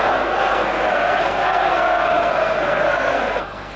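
Football stadium crowd chanting, a sustained mass of voices that cuts off suddenly about three and a half seconds in, leaving a quieter crowd background.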